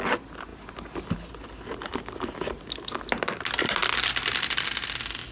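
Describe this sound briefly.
Hands handling a hard pink plastic pig-shaped case: scattered clicks and taps.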